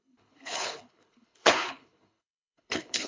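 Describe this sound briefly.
A string of short rustles and knocks with silence between them.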